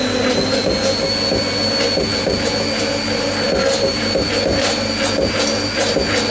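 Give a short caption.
Immersion blender motor running steadily in a stainless-steel beaker, emulsifying mayonnaise as oil is poured in little by little, with frequent short knocks and clicks as it works in the beaker.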